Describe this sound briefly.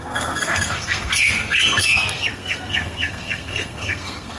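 A flock of small birds chirping together in a tree: a dense, busy chorus of short, rapid chirps that comes in three stretches with brief dips between them.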